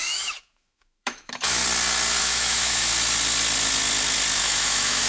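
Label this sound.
impact driver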